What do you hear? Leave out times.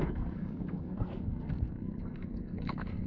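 Small fishing boat's engine running steadily.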